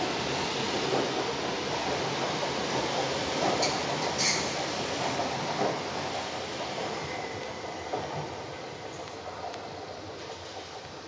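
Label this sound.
metro train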